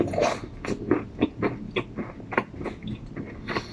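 A person biting into food and chewing it close to the microphone: faint, irregular wet clicks and crunches of the mouth, several a second.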